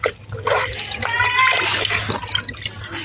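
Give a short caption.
Water splashing and dripping in a small metal bucket as live climbing perch flap in it and a hand reaches in among them, with irregular clicks and knocks.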